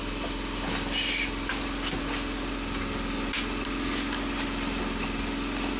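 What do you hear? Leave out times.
Steady low machine hum with a few faint, short knocks scattered through it.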